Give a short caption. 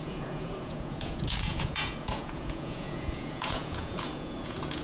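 Kitchen scissors snipping through the shell of a king crab leg close to the microphone. Sharp snips and cracks come in irregular clusters, with quieter gaps between them.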